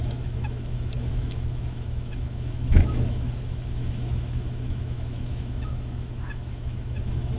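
Small birds at a feeder: a few short, high chirps in the first two seconds over a steady low rumble, with a single thump about three seconds in.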